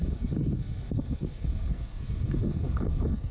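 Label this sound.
wind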